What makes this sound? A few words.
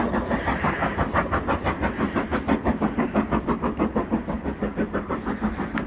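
steam locomotive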